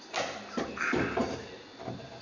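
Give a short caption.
Heavy finned metal unit knocking and clunking against the rim of a deck hatch as it is worked down into a boat's hull: about a dozen irregular bumps.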